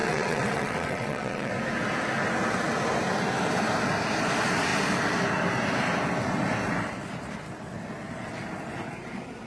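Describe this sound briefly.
Harbor Freight propane flamethrower running with a steady jet-like rush of flame against steaks on a grill.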